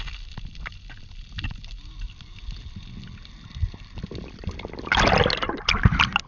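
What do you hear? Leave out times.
Underwater sound picked up by a diving camera.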